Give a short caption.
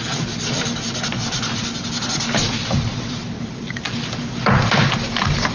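Pen scratching on paper as a proclamation is signed.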